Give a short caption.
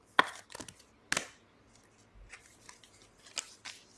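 Trading card packs being torn open and the cards handled: irregular short rips, crinkles and rustles of wrappers and cards.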